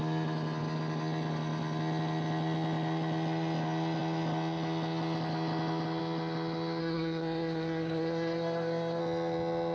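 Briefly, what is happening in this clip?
Yamaha outboard motor running steadily at high speed, pushing the boat along at full throttle. It is on a test run just after a service and is running flat-out again.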